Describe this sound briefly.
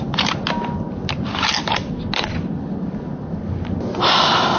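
Handling noise from a hunter's gear close to a head-mounted camera's microphone: scattered sharp clicks and light knocks.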